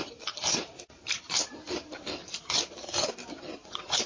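Close-miked eating sounds: chewing and wet mouth smacks, irregular sharp clicks several times a second.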